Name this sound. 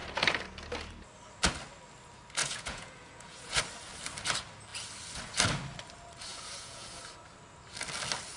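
bamboo slats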